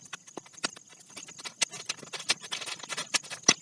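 Stones clacking against one another as they are set down by hand on muddy ground: a string of irregular sharp knocks, several a second, some louder than others.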